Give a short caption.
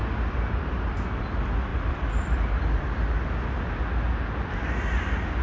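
Steady low rumble and hiss of distant city traffic.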